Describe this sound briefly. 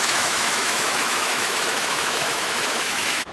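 Small waterfall splashing down over rocks, a steady rushing hiss.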